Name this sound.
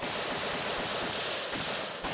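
gunfire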